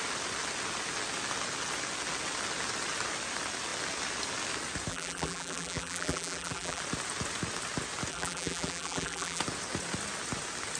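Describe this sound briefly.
Steady rain falling.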